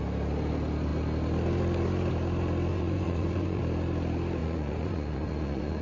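Motorcycle engine running steadily under way, its note rising a little about one and a half seconds in and the engine easing off near the end.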